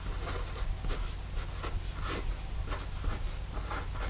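Fineliner pen writing on a sheet of paper: a run of short, irregular scratching strokes as letters and fraction bars are drawn.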